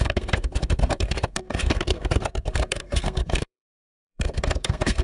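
Rapid computer keyboard typing clicks, used as the sound of text being typed onto the screen, with a short break of silence about two-thirds of the way in.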